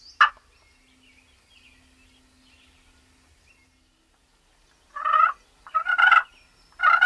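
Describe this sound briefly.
Wild turkey calling.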